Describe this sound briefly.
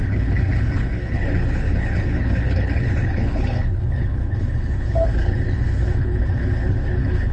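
Fishing boat's engine running steadily, a loud, even low drone with no change in speed.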